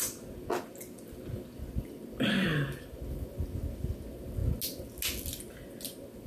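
Crab leg shells cracked and snapped apart by hand, giving sharp clicks, mostly in the second half, over soft chewing. A brief falling vocal sound comes about two seconds in.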